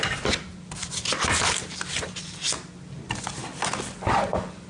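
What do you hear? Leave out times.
A page of a spiral-bound sketchbook being turned.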